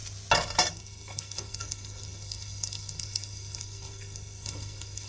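Rice sizzling as it fries in oil in a non-stick pan while a slotted spatula stirs it. Two loud scrapes or knocks of the spatula against the pan come just under half a second in, then lighter scraping over the steady sizzle.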